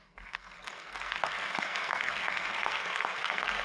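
Large audience applauding, rising from a few claps to full, steady applause within the first second.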